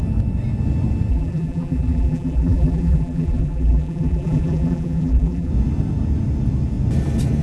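Cabin noise of a Boeing 737-800 in its climb after take-off, heard from a seat over the wing: the CFM56-7B engines' steady low rumble with faint steady whining tones. A few clicks near the end.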